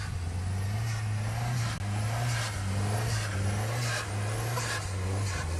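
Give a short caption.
A car engine revving up and down again and again as the car slides and spins its wheels through snow.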